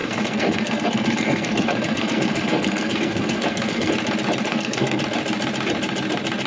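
Sewing machine running steadily, stitching along the edge of the fabric: a fast, even run of needle clicks.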